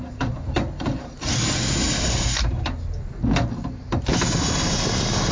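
Bosch drill spinning a wire cup brush against the rusty steel gear-shift pedal, scrubbing off rust in two runs: a short one about a second in, then a longer one from about four seconds in. Sharp clicks and knocks of the parts being handled come before and between the runs.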